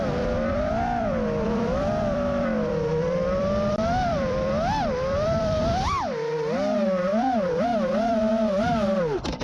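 FPV freestyle quadcopter's motors and propellers whining, the pitch rising and falling with each throttle punch. Near the end the whine winds down with a falling pitch as the quad lands and stops.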